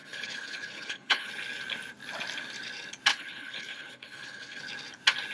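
GoPiGo robot's small geared drive motors whining steadily as it drives its forward-and-back routine, with a sharp click about every two seconds.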